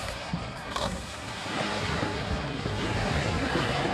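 Wind buffeting the microphone as a steady low rumble, with surf washing against the rocky shoreline, growing a little louder partway through.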